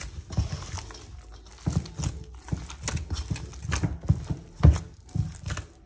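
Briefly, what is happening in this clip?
Hands kneading soft naan dough in a stainless-steel bowl while oil is worked into it.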